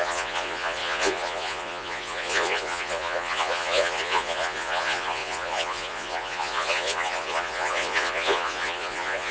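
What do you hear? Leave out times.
Water trickling and splashing steadily as a small spout pours into a koi pond.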